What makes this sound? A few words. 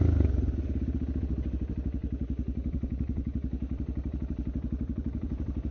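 motorcycle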